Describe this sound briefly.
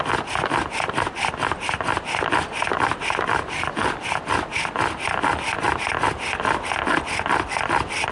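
Bow drill at work.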